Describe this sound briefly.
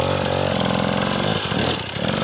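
Hard enduro dirt bikes' two-stroke engines revving hard in repeated bursts, the pitch climbing and dropping over and over as the bikes are worked up a steep rocky climb.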